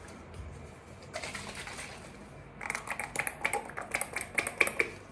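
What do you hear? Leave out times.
Rapid small clicks and crackles of hands handling a plastic bottle and a cotton pad.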